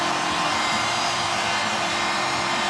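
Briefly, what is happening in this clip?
Packed hockey arena crowd cheering loudly and steadily after a home goal.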